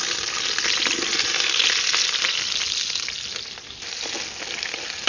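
Coarsely chopped onion going into hot vegetable oil in a cast-iron kazan, sizzling loudly at once and frying steadily, with a few light clicks. The sizzle eases a little about four seconds in.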